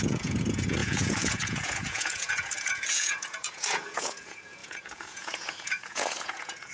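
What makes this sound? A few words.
wind noise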